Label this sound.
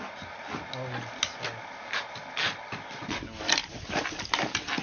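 adze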